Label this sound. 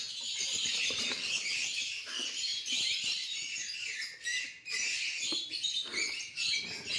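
lovebirds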